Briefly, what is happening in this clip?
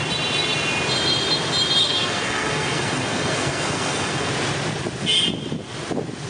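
Steady outdoor road-traffic rumble with wind buffeting the microphone. A few high, thin tones come and go over it.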